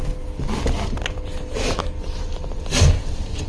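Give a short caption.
Scattered light clicks and knocks of handling.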